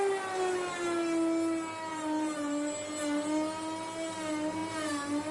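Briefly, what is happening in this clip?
Makita laminate trimmer (trim router) switched on with a high motor whine, which drops in pitch and wavers while the bit cuts along a wooden edge, showing the motor under load.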